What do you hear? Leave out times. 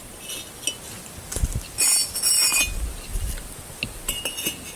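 Fireclay refractory bricks clinking and scraping against one another as they are set dry, without mortar, onto a brick rocket stove.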